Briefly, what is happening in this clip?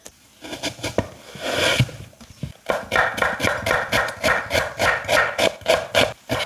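Knife chopping onion on a wooden cutting board.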